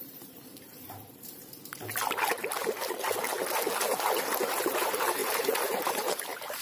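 Water splashing and sloshing as a hand swishes plastic toys through a basin of water, starting about one and a half seconds in and going on for about five seconds, choppy and uneven.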